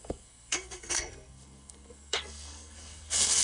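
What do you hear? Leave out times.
Spanner clinking on the handbrake cable adjuster of a Lada Granta as it is tightened from underneath: a scatter of sharp metallic clicks and taps.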